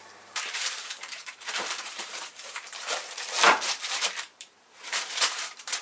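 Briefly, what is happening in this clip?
Crinkling and rustling of cling film and baking paper being handled around a sponge cake, broken by a few sharp knocks.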